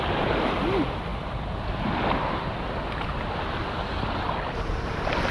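Shallow sea water washing gently at the shoreline, with wind rushing over the microphone as a steady hiss. A brief loud rumble near the end.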